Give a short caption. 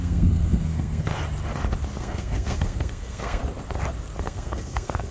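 Footsteps on grass from someone walking while filming, a scatter of soft, irregular thuds.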